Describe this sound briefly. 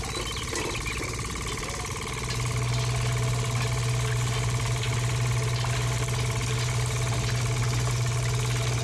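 A small motor runs with a steady mechanical hum. It drives a miniature model juicing machine.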